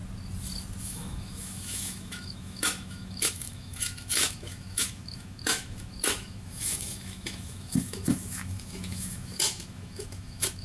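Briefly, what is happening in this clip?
Steel shovel blade digging into stony soil, striking and scraping buried stones in irregular sharp clinks.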